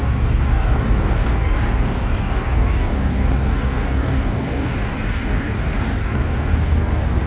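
Steady outdoor city background noise: a continuous low rumble under an even hiss, typical of distant road traffic.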